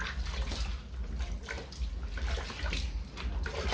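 Water sloshing and splashing in a plastic bucket as a hand dips and swishes a sheet of 400-grit wet-and-dry sandpaper, wetting it for wet sanding.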